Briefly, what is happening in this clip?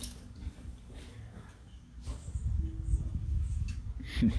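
Two dogs playing on gravel, their paws scuffling.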